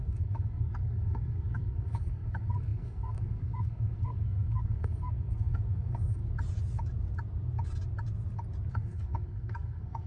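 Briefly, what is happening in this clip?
Steady low rumble of road and engine noise inside a car's cabin in slow traffic.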